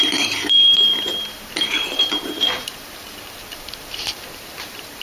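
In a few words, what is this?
handling noise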